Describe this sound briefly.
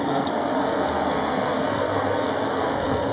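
Toyota rock crawler's engine idling steadily at close range.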